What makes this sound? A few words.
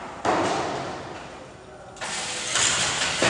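barbell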